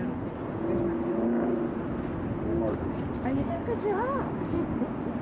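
Indistinct voices of people talking over a steady outdoor background noise.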